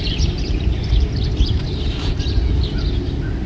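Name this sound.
birds, train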